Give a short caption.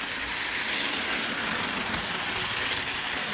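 HO-scale Thomas the Tank Engine model train running along its track, a steady whir and rattle of motor and wheels heard close up from a coach it pulls.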